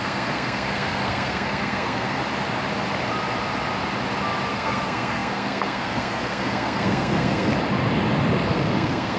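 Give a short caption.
Heavy rain falling steadily during a thunderstorm.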